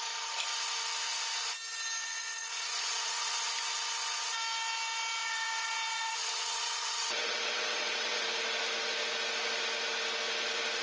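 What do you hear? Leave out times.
Table-mounted router with a 3/8-inch quarter-round bit running at speed, rounding over the top edges of cedar slats.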